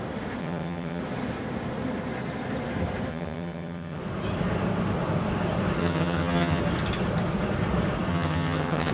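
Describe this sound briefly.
Intercity coach heard from inside the cabin while cruising on a wet highway: a steady drone of engine plus tyre and road noise.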